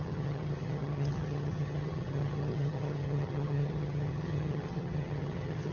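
Twin outboard motors on a speedboat running at a steady high cruise, a constant engine hum under a rush of wind and water spray from the hull cutting through the chop.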